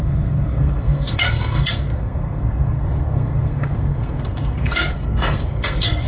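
Light clicks and clinks as pieces of fish and dry cat food are set down by hand on a banana leaf on a tiled floor: a short cluster about one and a half seconds in, then a few single clicks near the end, over a steady low hum.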